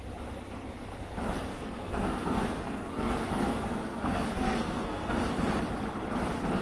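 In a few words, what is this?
train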